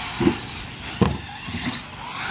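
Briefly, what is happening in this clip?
RC off-road cars racing on a dirt track: their motors rise and fall in pitch as the cars pass, with irregular thumps throughout.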